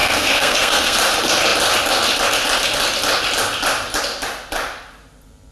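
Audience applauding, a dense clatter of many hands clapping that fades out near the end.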